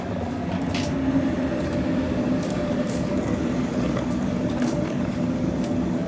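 Railway station platform ambience: a steady mechanical hum with a few faint clicks.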